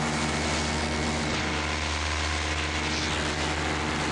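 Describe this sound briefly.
Paramotor engine and propeller running steadily in cruise flight: a loud, constant-pitch drone with a rush of air over it.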